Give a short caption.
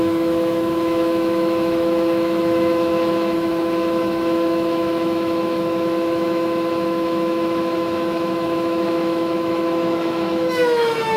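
High-speed electric woodworking tool motor, such as a router, whining steadily.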